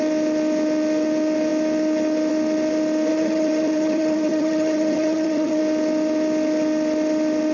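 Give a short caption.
A Cessna 172N's four-cylinder Lycoming engine and propeller droning steadily in cruise flight, with a two-note hum and a hiss of rushing air over the externally mounted camera.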